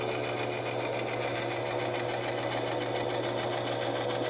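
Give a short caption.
Diamond Elite glass bandsaw running at full speed, its water-fed diamond blade grinding through a sheet of glass: a steady motor hum under a continuous gritty hiss.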